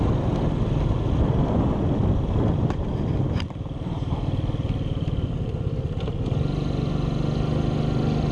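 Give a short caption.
Keller Crono 110 moped's small single-cylinder four-stroke engine running under way, heard onboard with heavy wind noise on the camera.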